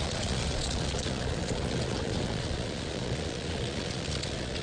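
Wind rustling through leaves: a steady rushing hiss with scattered light crackles, over a low rumble, slowly growing quieter.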